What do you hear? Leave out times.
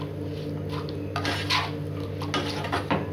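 Spatula scraping and knocking against a nonstick kadai as chopped onions and tomatoes are stirred and sautéed, in quick irregular strokes. A steady low hum runs underneath.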